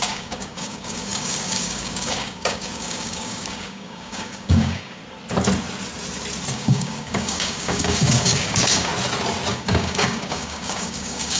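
Salt grains pattering faintly onto a raw whole chicken and the non-stick pan while hands turn the chicken over, with a few light knocks of the chicken and hands against the pan.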